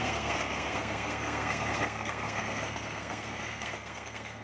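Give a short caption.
Swaraj 744 FE tractor's diesel engine running steadily under load, driving a Navbharat trencher whose digging chain cuts through soil, with a few sharp clicks and knocks.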